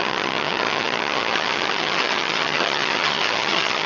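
Trevi Fountain water cascading over stone, a steady rush that grows a little louder about a second in.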